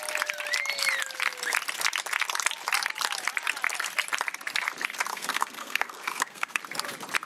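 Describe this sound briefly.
Onlookers cheering and clapping after a baptism immersion.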